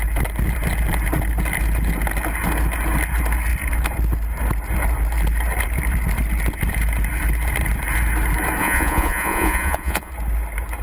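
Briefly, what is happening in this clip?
Mountain bike ridden over rough, wet trail: a loud, steady rumble on the camera's microphone from wind and the bike's motion, with a few sharp knocks from the bike over bumps.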